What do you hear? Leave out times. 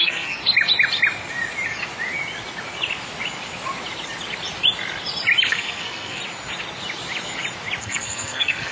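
Songbirds singing.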